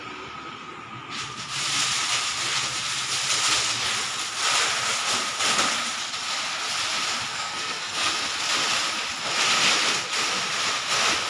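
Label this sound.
plastic wrap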